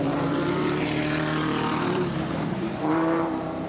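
Engines of vintage open-wheel speedcars and sprintcars racing on a dirt oval, several running at once, with one swelling louder and rising in pitch about three seconds in.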